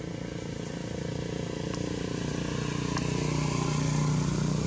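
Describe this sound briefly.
Motor vehicle engines passing by.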